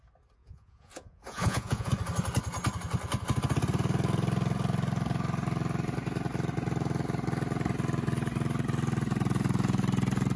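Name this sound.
small engine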